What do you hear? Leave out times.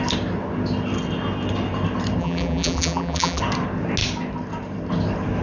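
Small plastic LEGO-type bricks clicking as they are handled and pressed together: a few short, scattered clicks.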